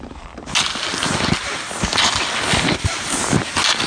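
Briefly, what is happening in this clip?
Sharp clicks and knocks from handling cross-country skis and gear in the snow.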